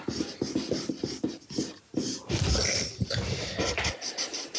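Small scratches and taps of drawing with markers on paper, with a low rumble from about two and a half to four seconds in.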